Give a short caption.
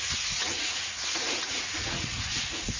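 Chow mein noodles sizzling in a hot seasoned wok while being tossed and stirred with a wok spatula and tongs: a continuous frying hiss broken by frequent short scrapes against the wok.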